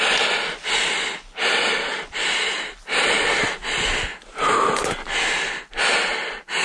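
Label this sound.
breathing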